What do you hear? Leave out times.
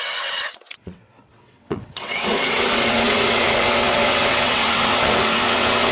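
Cordless drill boring starter holes through a plywood panel in several short bursts, so a jigsaw blade can be put in to cut out window openings.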